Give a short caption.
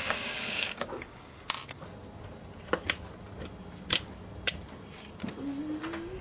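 Scattered small clicks and ratcheting from a screwdriver and small mounting hardware being handled while fitting a VHF radio.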